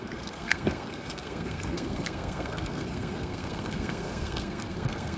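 A car's engine running low and steady as it rolls in, with a few faint light ticks scattered over it.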